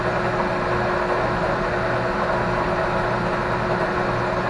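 Metal lathe running steadily in a low gear, a constant hum with one clear steady tone, while a hand file is held against the spinning workpiece to deburr its freshly faced end.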